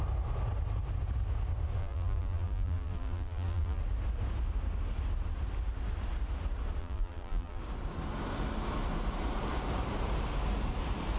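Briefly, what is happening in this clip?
Turkish Airlines Airbus A330's jet engines at take-off power, a loud deep rumble as the airliner rolls away down the runway.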